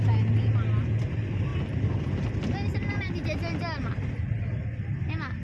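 Steady low drone of a car's engine and road noise heard from inside the moving car's cabin, with voices talking over it in the middle and near the end.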